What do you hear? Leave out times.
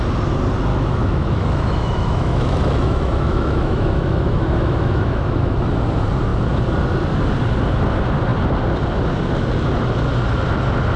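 Steady road noise from riding a motor scooter through city traffic at about 30 km/h: a constant low rumble with other motorbikes and cars around.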